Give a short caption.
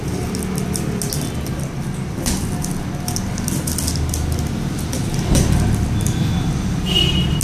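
A cardboard box being handled while its packing tape is slit along the seams with a small pointed cutter: scraping and rustling with scattered light clicks and taps.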